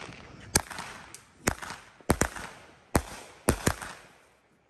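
Pro Fireworks White Lightning, a 16-shot 200 g consumer firework cake, firing: about seven sharp bangs in quick, uneven succession, each trailing off briefly.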